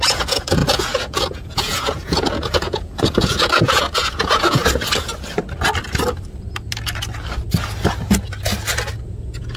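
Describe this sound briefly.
Handling noise: irregular scraping, rubbing and clicking of plastic parts as hands work on an RC boat's hull cover and a small FPV camera.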